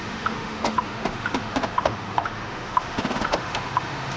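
Hazard-flasher ticking from a 2006 Chevrolet Colorado's instrument cluster: an even tick-tock alternating between two pitches, about two ticks a second, over a low steady hum.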